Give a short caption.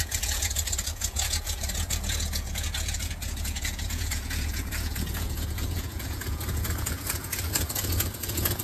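1975 Chevrolet C65 truck's engine idling steadily.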